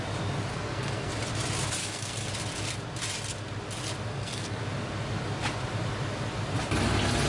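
Steady kitchen background noise with a low hum, with light crinkling as a sheet of aluminium foil is pressed down over a simmering pot in the middle. About six and a half seconds in, the noise jumps suddenly to a louder, denser steady hiss.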